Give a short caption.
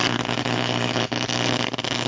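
High-current electric arc burning in a pool of molten rock salt: a steady buzz with a crackling hiss.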